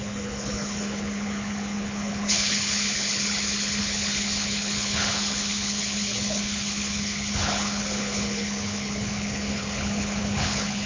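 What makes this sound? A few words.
steam locomotive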